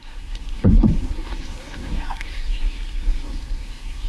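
Canoe being paddled on a lake: paddle strokes and water sounds over a low rumble. Two loud, low thumps come close together about a second in.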